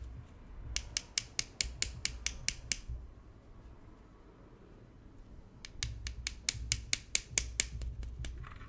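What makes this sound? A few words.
scissors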